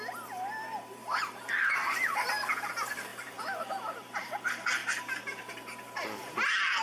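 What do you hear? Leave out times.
Small children laughing and squealing while they play.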